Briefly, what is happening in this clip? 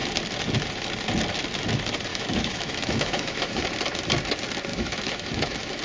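Heavy rain drumming on a car's roof and windshield, heard from inside the cabin, with a low rumble underneath.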